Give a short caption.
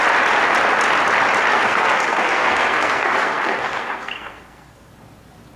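Audience applauding.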